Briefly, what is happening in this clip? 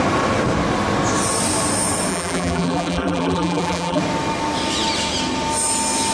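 Southeastern electric multiple unit running into the platform and slowing, its wheels rumbling steadily on the rails.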